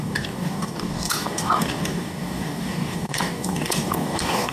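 Playing cards being handled and laid down on a table: irregular light clicks and taps, more frequent in the second half, over a faint steady hum.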